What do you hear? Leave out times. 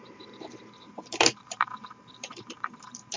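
Handling noises at a hobby desk: irregular small clicks and taps with about four louder knocks, as a painter's hands move the miniature and painting tools. A faint steady high whine runs underneath.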